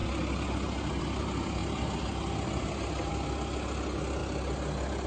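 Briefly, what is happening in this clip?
Volkswagen T5 Caravelle's 2.5 TDI five-cylinder diesel engine idling steadily.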